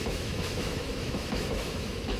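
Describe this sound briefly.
Freight train of flat wagons: a diesel locomotive's engine drones.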